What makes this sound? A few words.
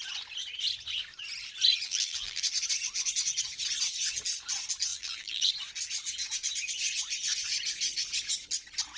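budgerigar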